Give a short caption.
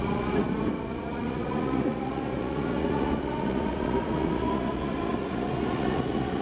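Rusich 81-740/741 metro train accelerating, heard from inside the car.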